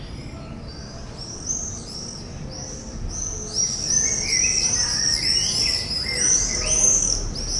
bonn altstadt, mauersegler - mauersegler im juli 2006
Bonn, Germany, 26 September